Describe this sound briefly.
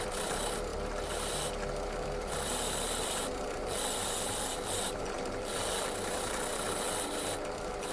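Brass wire wheel brush spinning in a drill press, scrubbing a small threaded steel screw from an old hand plane to clean off rust and grime. A harsh scratchy hiss over the steady hum of the drill press motor. The hiss keeps dipping for a moment and coming back as the screw is pulled off the wheel and pressed on again.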